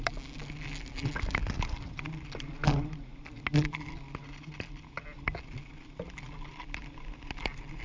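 A swarm of giant honey bees (Apis dorsata) buzzing close around the microphone with a low, wavering hum. Many sharp taps and clicks sound right at the microphone throughout.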